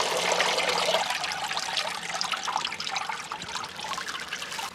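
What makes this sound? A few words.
water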